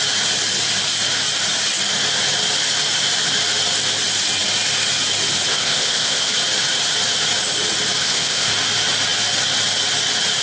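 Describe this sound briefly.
Sawmill band saw cutting lengthwise through a wooden slab: a loud, steady hiss of the blade in the wood over a low, even motor hum.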